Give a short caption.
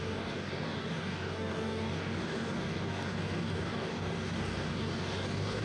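Caterpillar 355 telehandler's diesel engine running steadily.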